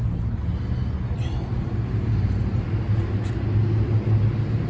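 Steady low rumble of a motor vehicle engine running, getting slightly louder in the second half.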